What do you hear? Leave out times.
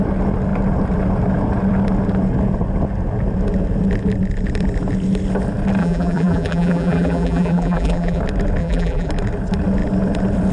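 Wind rushing over the microphone and tyre rumble from a gravel bike ridden at speed, with a constant low hum throughout and scattered small clicks and rattles.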